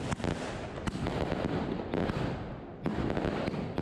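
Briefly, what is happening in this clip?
T-Sky CT5004902 49-shot firework cake firing shot after shot, each shell breaking in the air as a triple break of two salute bangs and one colour burst. The result is a rapid, unbroken string of loud bangs.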